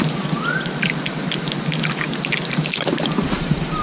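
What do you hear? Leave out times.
Birds calling short rising whistles several times over a steady hiss.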